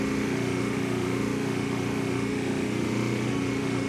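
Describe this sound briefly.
Small gasoline engine of a Frontier OS23 portable band sawmill running steadily while the band blade cuts along a white oak log.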